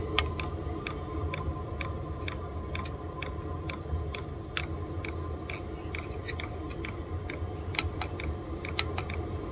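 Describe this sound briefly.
Diesel heater's fuel dosing pump ticking in a steady rapid rhythm as it pumps fuel toward the burner, over the steady hum of the heater's fan.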